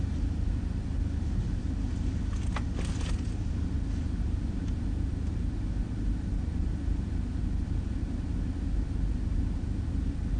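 Steady low rumble of a BMW X5 xDrive50i's twin-turbo V8 idling at a standstill, with one brief sharp click about two and a half seconds in.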